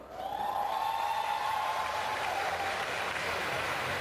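Audience applauding, starting about a third of a second in and holding steady, with one long held high cheer from the crowd over the first three seconds.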